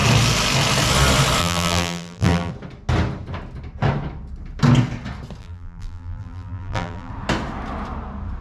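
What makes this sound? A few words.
cordless drill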